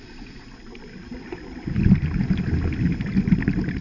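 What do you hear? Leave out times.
Scuba diver breathing through a regulator, heard underwater.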